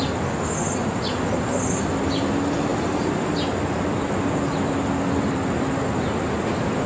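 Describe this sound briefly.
A freight train rolling along the track at a distance: a steady low noise with no change in level.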